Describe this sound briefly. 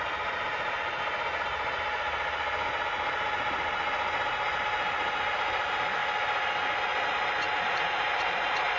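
Model diesel locomotive sound decoder playing through a small onboard speaker.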